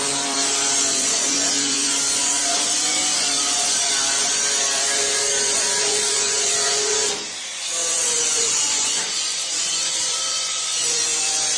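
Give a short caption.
Handheld angle grinder with an abrasive disc grinding along the edge of a rusty steel sheet, its motor whine shifting in pitch as the load changes.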